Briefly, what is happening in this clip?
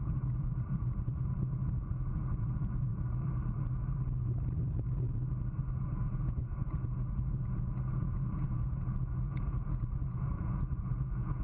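Steady wind rush over a handlebar-mounted action camera's microphone, mixed with tyre and road noise from a road bike riding at about 22 mph.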